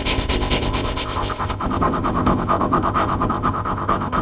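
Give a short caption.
Sandpaper on a sanding stick rubbed rapidly back and forth over a carved wooden saw handle.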